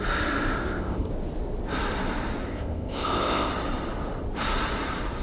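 A man breathing audibly and slowly, about four long breaths, each swelling and falling away.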